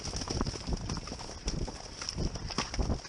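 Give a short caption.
A horse moving along a wet, muddy grass track, heard from the saddle: a constant run of hoofbeats and jolts over a steady low rumble.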